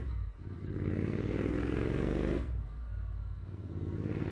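Royal Enfield Continental GT650's 648 cc parallel-twin engine running through an aftermarket AEW exhaust with the dB killer removed, accelerating through the gears. The note climbs, drops away at a gear change about half a second in and again near three seconds in, and climbs again each time.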